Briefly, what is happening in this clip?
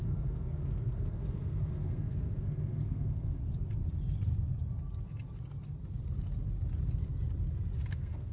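Steady low road and engine rumble inside the cabin of a moving Honda Amaze car, with a few faint clicks.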